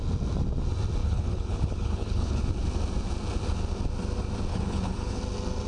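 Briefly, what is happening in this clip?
Homemade mini tractor's engine running steadily under load as it pulls a two-row potato planter through tilled soil.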